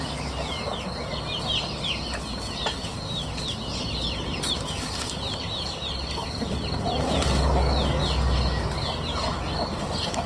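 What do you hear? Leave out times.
Marans chickens, a rooster and his hens, clucking softly as they forage.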